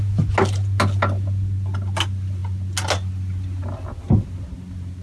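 Irregular sharp clicks and knocks, the loudest at the very start, over a low steady hum that fades about three and a half seconds in.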